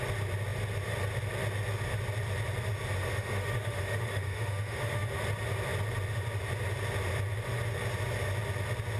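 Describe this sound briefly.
Jet engine and rushing airflow heard from inside the cockpit of a jet aircraft in flight: a loud, steady drone with a strong low hum.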